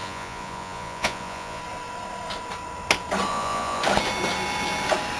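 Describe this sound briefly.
Xerox A-Color 935 colour copier starting a copy cycle.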